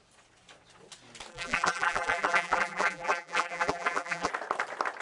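Small audience applauding at the end of a poetry reading: a few claps about half a second in, building quickly into steady applause.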